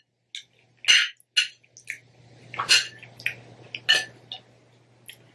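Metal spoon clinking and scraping against a clear glass bowl of salad, about five sharp clinks spread over several seconds with lighter taps between.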